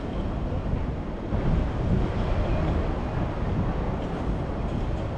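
Steady rumble of street traffic with a Hong Kong tram running on its street rails, growing a little louder about one and a half seconds in.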